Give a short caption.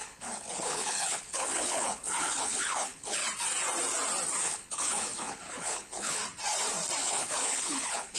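Clear plastic stretch film being pulled off a hand-held roll and wound around a bundle of door frames: a steady hissing screech with several brief breaks.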